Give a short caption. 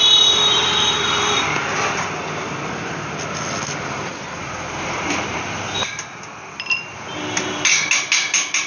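Hammer tapping steel tubing into a welded balcony grille frame.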